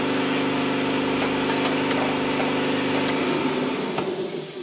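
A steady machine hum at an even pitch that wavers, winds down and fades out about four seconds in.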